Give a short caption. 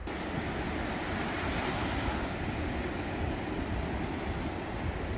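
Gulf of Mexico surf breaking and washing up the beach in a steady rush, with wind buffeting the microphone.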